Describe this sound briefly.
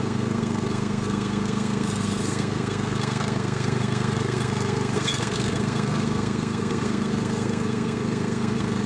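Small gasoline engine on a homemade towable hydraulic backhoe catching and settling into a steady run, driving the hydraulics while the boom and bucket are worked.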